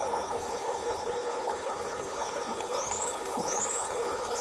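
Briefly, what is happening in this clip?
False killer whales whistling underwater.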